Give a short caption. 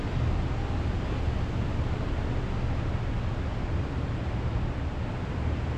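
Ocean surf breaking on the shore below, a steady wash of noise, with wind rumbling on the microphone.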